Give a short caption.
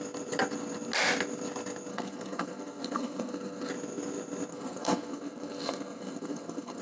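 Sharp plastic clicks and knocks from hands working a Canon EOS 650D DSLR body: an SD memory card going into its slot and the camera's controls being clicked. There are about ten scattered clicks.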